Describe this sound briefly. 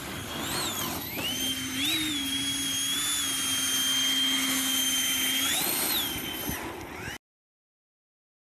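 Electric RC car fitted with an electric ducted-fan (EDF) jet.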